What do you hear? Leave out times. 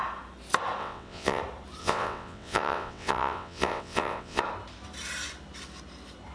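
Kitchen knife chopping cucumber on a wooden cutting board.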